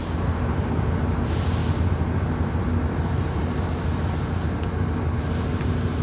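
Steady outdoor background noise: a low hum with a hiss over it that swells and fades a few times.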